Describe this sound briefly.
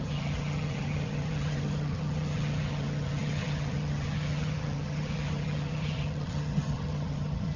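Soft wash pump running with a steady hum while the wand sprays a light coat of conditioner onto siding, with a faint patchy hiss of spray.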